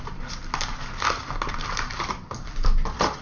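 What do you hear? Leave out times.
Foil trading-card pack wrappers being torn open and crumpled, crinkling steadily, with sharp clicks and taps as the cards are handled.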